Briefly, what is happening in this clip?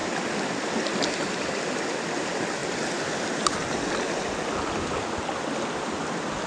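Shallow mountain stream running steadily over rocks, heard close to the water.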